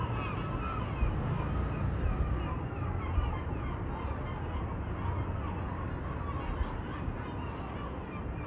Endoume, Marseille, France - Vallon des Auffes
Seagulls at twilight - ORTF with Okatava mics
By FSS Crew: Clément Lemariey & jérome Noirot- SATIS University of Provence